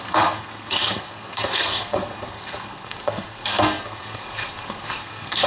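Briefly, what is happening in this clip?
Spatula scraping and knocking against a wok while stir-frying fried rice.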